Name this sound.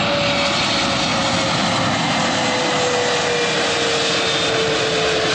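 jet airliner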